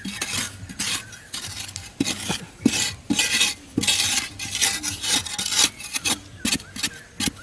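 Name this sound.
digging bar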